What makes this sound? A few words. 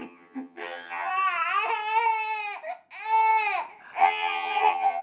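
baby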